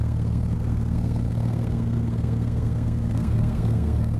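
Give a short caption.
Small aircraft's engine drone heard from inside the cabin, loud and steady with an unchanging low hum.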